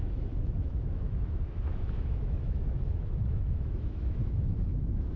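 Steady wind buffeting the microphone over the rush of water along a sailing yacht's hull, with a brief drop to silence near the end.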